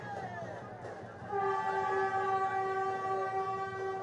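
Vande Bharat Express train sounding its horn, a steady chord of several tones held together, starting about one and a half seconds in and lasting nearly three seconds. Before and under it, a crowd shouts on the platform.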